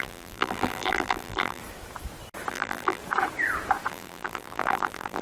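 A scatter of short, high chirps and squeaks from small animals, with a longer call near the start and one call that slides down in pitch about three and a half seconds in.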